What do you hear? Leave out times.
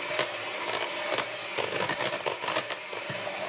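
300 W electric hand mixer running, its beaters whipping egg whites in a bowl: a steady motor whine with irregular ticks and scrapes of the beaters against the bowl. The whites are glossy and close to stiff peaks.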